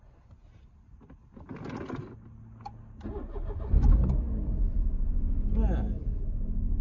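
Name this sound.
car engine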